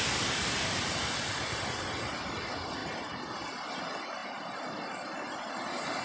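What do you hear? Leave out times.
Sea waves breaking and washing up a sandy beach.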